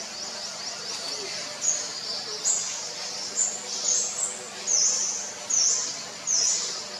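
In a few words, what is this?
bird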